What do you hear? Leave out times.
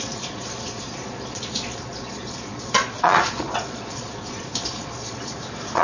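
Kitchen tap running into the sink while hands and utensils are washed, with a few knocks of kitchenware against the sink.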